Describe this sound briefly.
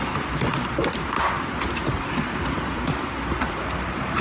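Plastic clicks and snaps as a pry tool works around the edge of an MSI laptop's bottom cover, releasing its clips.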